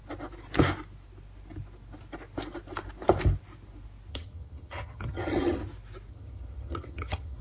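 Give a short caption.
Hands handling a CD album box: cardboard and paper inserts being lifted, slid and set down, with scattered taps and knocks and a few short paper swishes.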